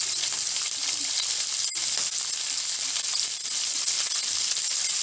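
Sliced onions sizzling as they fry in hot oil with chana dal and urad dal in a kadai: a steady frying hiss, with a light tick about two seconds in.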